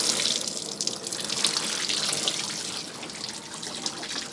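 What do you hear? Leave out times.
Excess water glass (sodium silicate solution) running and dripping off a soaked batik cloth into a plastic tub, the color-fixing bath draining away. The trickle eases gradually into scattered drips.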